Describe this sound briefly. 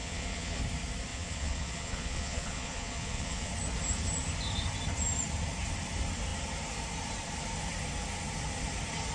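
Outdoor background.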